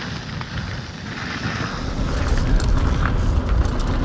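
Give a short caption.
Mountain bike riding fast down a dirt trail.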